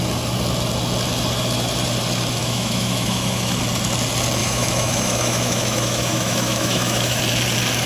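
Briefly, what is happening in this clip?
N scale model freight train with Penn Central and Conrail diesel locomotives running past on the track: a steady low hum throughout.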